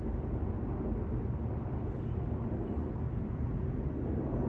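Jet engines of a twin-engine widebody airliner, a Boeing 777-300ER, passing overhead: a steady low rumble.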